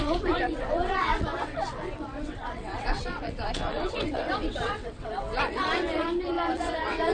cologne, strassenbahnfahrt, nächster halt merheim
soundmap: köln/ nrw
strassenbahnfahrt morgens mit der linie 1 - flehbachstr richtung merheim, in der bahn schulkinder auf ausflug
project: social ambiences/ listen to the people - in & outdoor nearfield recordings
2 June 2008, 18:39